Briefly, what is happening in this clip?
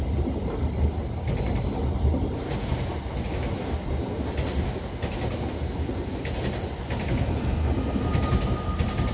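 Class 37 diesel locomotive's English Electric V12 engine running with a steady low rumble.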